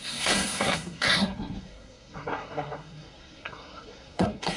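Metal spatula scraping and stirring food in an aluminium wok, in quick strokes through the first second and a half and more lightly after. Two sharp knocks come near the end.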